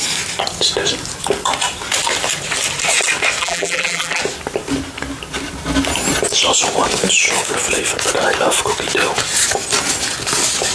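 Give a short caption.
Thin plastic packaging tray crinkling and clicking as mochi ice cream balls are pushed out of its moulded cups, with soft knocks as they are set on a wooden board.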